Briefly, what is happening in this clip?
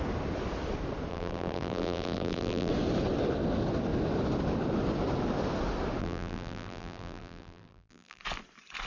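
Surf breaking and washing up the beach, swelling and fading in about three surges, with wind rumbling on the microphone.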